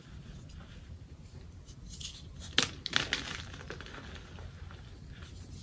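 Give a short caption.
Hands crushing and crumbling dyed chalk blocks into powder: scattered soft crunches and crackles.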